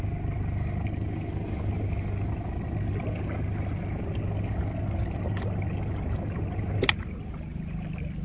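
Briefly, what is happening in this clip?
Small boat's engine idling steadily, a low hum, with a few sharp clicks.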